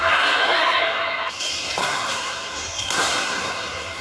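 Sounds of a badminton doubles rally in an echoing hall: sneakers squeal on the court floor in the first second or so, and two sharp racket strikes on the shuttlecock land about a second apart, near two and three seconds in.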